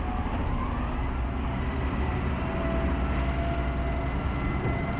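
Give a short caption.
Street traffic on a wet road, with heavy vehicle engines running.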